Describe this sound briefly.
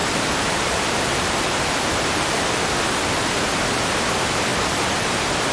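Loud, steady static hiss from an analog FPV video receiver that has lost the aircraft's signal, the audio side of the snow on screen.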